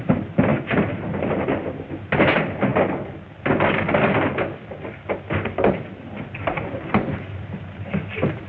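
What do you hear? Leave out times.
Rapid, irregular clicking and tapping, broken by two long stretches of steady rolling rail noise from a runaway boxcar running on the track.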